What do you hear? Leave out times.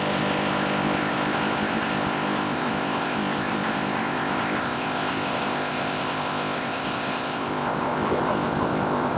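Rushing white water of a river in flood after heavy rain: a loud, steady rush of rapids.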